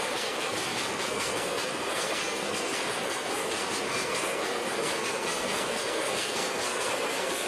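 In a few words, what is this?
freight train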